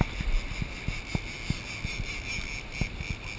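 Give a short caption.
Steady hum of a sportfishing boat's engines running at low speed, with wind buffeting the microphone in scattered short low thumps.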